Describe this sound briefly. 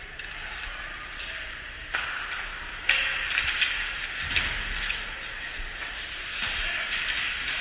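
Ice hockey play in an arena: skates scraping across the ice.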